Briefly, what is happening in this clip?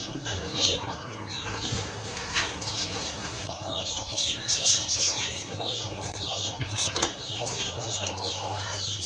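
Small birds chirping busily and continuously, with chickens clucking, all faint.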